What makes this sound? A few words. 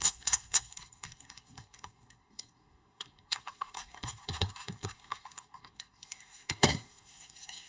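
screwdriver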